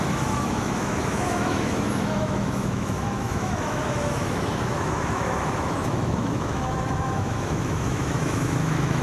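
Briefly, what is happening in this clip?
An engine running steadily with wind noise, a low even hum.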